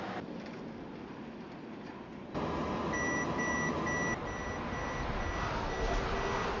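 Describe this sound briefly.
Heavy truck running on the road.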